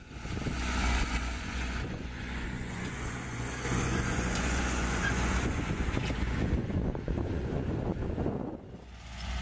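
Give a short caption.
John Deere 2850 tractor's diesel engine running steadily under load while it pulls a disc harrow through worked soil.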